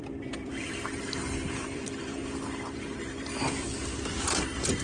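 Spinning fishing reel being cranked to bring in a hooked landlocked king salmon, with a few faint clicks, over a steady low hum and water noise from the canoe.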